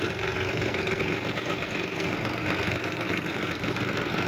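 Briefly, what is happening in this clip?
Sonalika DI-50 RX tractor's diesel engine running as the tractor works through deep mud.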